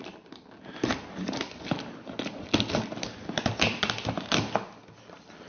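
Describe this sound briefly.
Plastic shipping mailer being slit with a folding pocket knife and pulled apart: crinkling, rustling and tearing with many sharp clicks.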